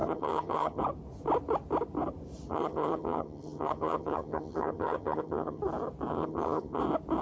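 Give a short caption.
Guinea pig chutting.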